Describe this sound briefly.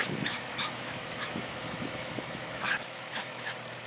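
Cairn terriers play-fighting.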